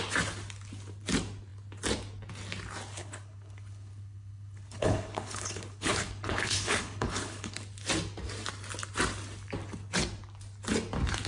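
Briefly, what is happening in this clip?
Clay slime being squeezed, stretched and poked by fingers: a run of irregular sticky pops and crackles.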